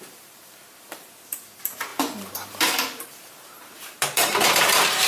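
A metal baking tray being slid into an oven, with a scraping rattle on the rails lasting about a second and a half, starting about four seconds in. It comes after a few small clicks and knocks.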